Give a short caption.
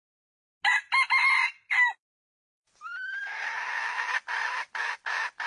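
Red junglefowl calling.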